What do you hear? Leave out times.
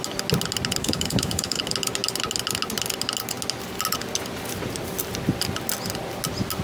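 Wooden craft pieces clicking and knocking as they are handled and set down on a tiled tabletop and paper.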